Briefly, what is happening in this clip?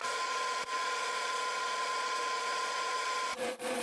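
A steady mechanical whine over a hiss, like a small motor or fan running.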